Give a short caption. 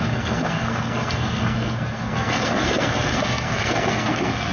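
Dogs swimming and splashing through shallow water as they wade out of a pond, with a steady low wind rumble on the microphone.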